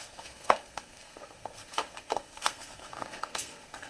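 Hands handling a small boxed power supply and its packaging: a scatter of light, irregular clicks and taps, the sharpest right at the start.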